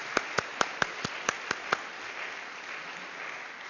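Audience applauding, with one pair of hands clapping loud and close at about four or five claps a second that stop about two seconds in, while the general applause carries on.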